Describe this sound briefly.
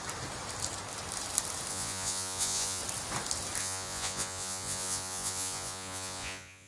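Cooking fire crackling in a brick-sided stove: a steady low hiss with frequent sharp pops and snaps.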